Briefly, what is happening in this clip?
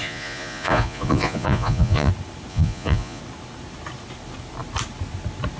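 Scattered light clicks and taps of hands working a Stamparatus stamping platform, pressing its clear hinged stamp plate down onto the card stock.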